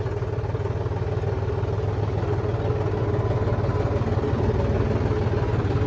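John Deere 5105 tractor's three-cylinder diesel engine running steadily under way, heard from the driver's seat, with a constant low hum and mechanical clatter.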